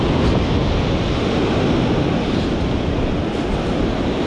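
Small waves washing up over the sand at the water's edge, with wind buffeting the microphone in a steady low rumble.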